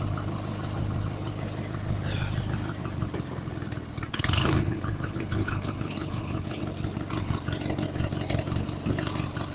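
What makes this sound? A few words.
lawn mower engine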